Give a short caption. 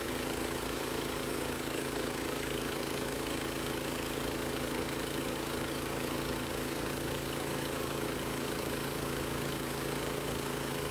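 Portable bandsaw sawmill's engine running steadily at a constant speed.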